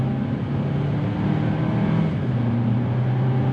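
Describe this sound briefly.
A 2021 Hyundai Venue's 1.6-litre four-cylinder engine pulling under way, heard from inside the cabin over road noise.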